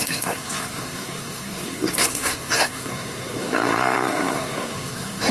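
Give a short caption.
A pit bull sniffing and snuffling with its nose pushed into the dirt and grass as it roots after a mole, in irregular short noisy bursts.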